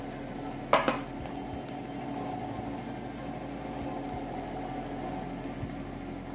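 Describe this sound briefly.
Gloved hand squishing and mixing flour with coconut milk in a plastic bowl, a steady wet rustle.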